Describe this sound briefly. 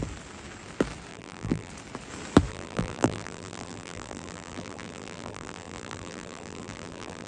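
Steady rain falling.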